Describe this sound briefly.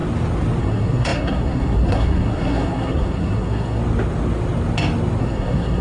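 Sun Oven solar cooker being folded up: a few sharp clacks and knocks as its leg and reflector panels are handled and closed.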